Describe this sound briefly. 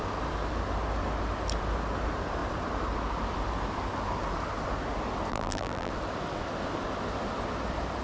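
Steady rush of a small river's flowing current.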